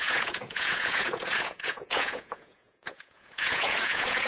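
Carriage of a double-bed domestic knitting machine being pushed across the needle beds, a clattering whir as it knits a row, then, after a short pause, a second pass begins about three seconds in. These are test rows at the newly set stitch sizes.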